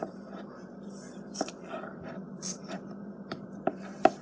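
A plastic spoon stirring a crumbly flour, salt and water mix in a glass bowl: soft scraping with a few sharp clicks of the spoon against the glass, the loudest a little after four seconds in.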